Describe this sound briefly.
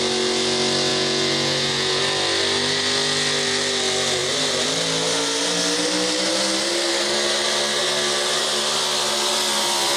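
A four-wheel-drive pulling truck's engine run at full throttle through open vertical exhaust stacks during a sled pull.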